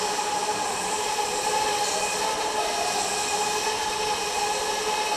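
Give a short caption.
Electric go-kart motors whining as the karts pull away from the grid.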